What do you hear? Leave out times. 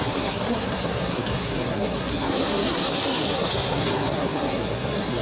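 Sea surf washing against the shore.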